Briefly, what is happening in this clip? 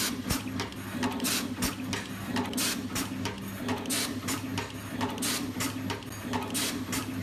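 Automatic cable strip-cut-crimp-tin machine running through its cycle.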